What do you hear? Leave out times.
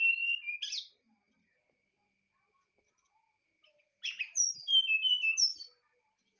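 Brown-chested jungle flycatcher singing in varied phrases of short, high, falling whistled notes, with pauses between them.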